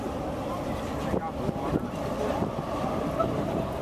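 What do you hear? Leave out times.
Steady low rumble of a large cargo ship passing close by, with wind buffeting the microphone and faint voices talking in the background.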